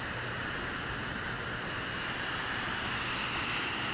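Steady rushing of wind and lake surf, an even noise with no distinct events.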